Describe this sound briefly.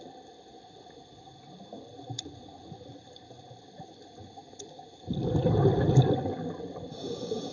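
Open-circuit scuba breathing heard underwater.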